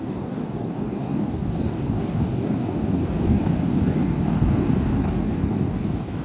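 Ocean surf breaking and washing up the beach, with wind rumbling on the microphone; the rush swells louder through the middle and eases off near the end.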